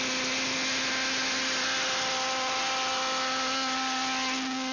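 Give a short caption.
Model pulsejet engine on a radio-controlled boat running flat out: a very loud, steady buzzing drone with a strong low tone and a stack of overtones.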